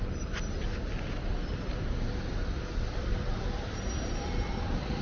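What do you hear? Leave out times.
City street traffic.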